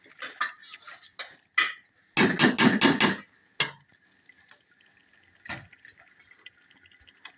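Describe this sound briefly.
Chicken curry being stirred in a cooking pot with a metal ladle.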